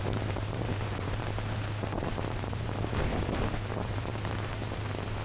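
Surface noise of an old optical film soundtrack: a steady low hum under hiss, with scattered crackles and pops, a few louder ones about two and three seconds in.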